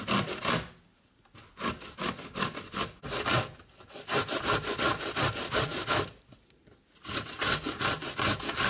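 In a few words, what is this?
grater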